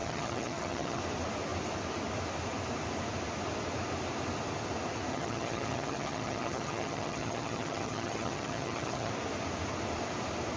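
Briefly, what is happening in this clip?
Steady rain falling, a dense even hiss with no separate drops, thunder or other events standing out.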